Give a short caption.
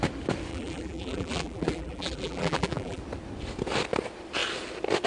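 Footsteps crunching in snow at a slow walking pace.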